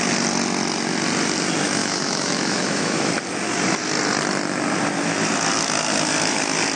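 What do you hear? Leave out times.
A pack of racing karts with stock Briggs & Stratton Animal single-cylinder four-stroke engines running hard around the track, a steady, continuous engine drone.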